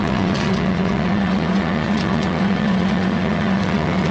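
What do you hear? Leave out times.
Kubota compact tractor's diesel engine running at a steady speed while driving a Land Pride rotary brush cutter. Frequent short snaps and cracks come through as the cutter chops brush and small wood.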